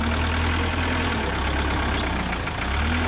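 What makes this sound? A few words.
truck engine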